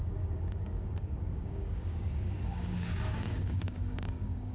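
Car cabin noise while driving: a steady low rumble of engine and road, with a few light clicks a little past the middle.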